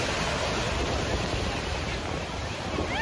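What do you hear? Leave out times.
Ocean surf breaking and washing up a sandy beach with a steady rush of foam.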